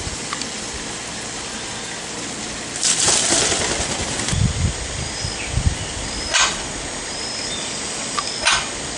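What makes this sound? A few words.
bird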